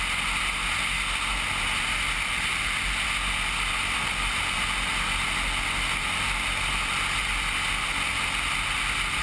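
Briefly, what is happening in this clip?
Briggs & Stratton LO206 single-cylinder four-stroke kart engine running steadily at racing speed, heard on board with loud wind rush over the microphone.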